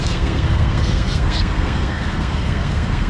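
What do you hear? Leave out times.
Steady low rumble of wind buffeting the microphone over the rush of a river swollen after rain.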